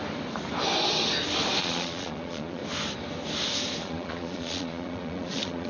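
A person breathing slowly and audibly, with soft breath swells loudest about a second in and again near four seconds in.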